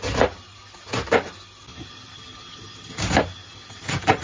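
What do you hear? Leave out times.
Kitchen knife chopping through napa cabbage onto a cutting board: about six sharp cuts, some in quick pairs, with pauses between.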